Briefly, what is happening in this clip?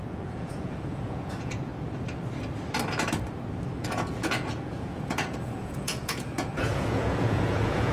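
Car assembly hall ambience.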